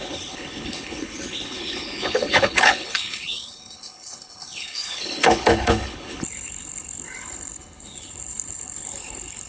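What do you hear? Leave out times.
Machete chopping into a green bamboo pole.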